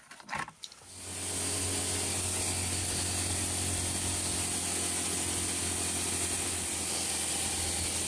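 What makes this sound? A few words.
power tool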